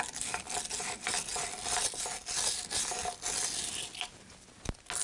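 Steel wire brush scrubbing the inside of a freeze-plug bore in a cast-iron engine block, a rapid irregular back-and-forth scratching that cleans old sealant and grime off the seat. The scrubbing stops a little before the end, followed by two sharp clicks.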